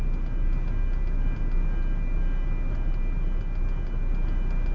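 Steady low engine rumble heard from inside a truck cab on a ferry's vehicle deck, with a faint regular ticking over it.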